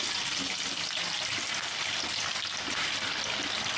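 Fish cake patty deep-frying in hot oil in a wok: a steady sizzle with many small crackling pops.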